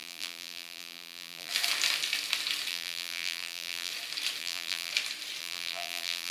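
Hot oil with chopped garlic and ginger sizzling in a kadhai as slit green chillies are cut straight into it. A quieter hiss for about two seconds, then the sizzle jumps up suddenly as the first chilli pieces drop into the oil, with crackling from then on.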